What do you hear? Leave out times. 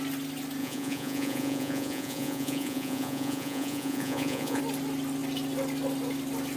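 Water pouring from a pipe into a concrete tank, with a steady low hum running under it throughout.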